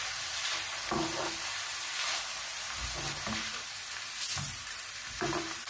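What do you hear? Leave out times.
Dried leftover rice deep-frying in hot oil with a steady sizzle, stirred and lifted with a perforated metal skimmer that knocks and scrapes against the pan several times.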